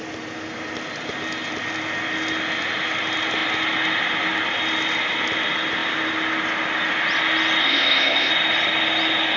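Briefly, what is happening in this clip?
An Airbus A330-300's General Electric CF6-80E1A4 turbofans running at low taxi power: a steady rushing noise with a high, shrill whine, the sound typical of CF6-series engines.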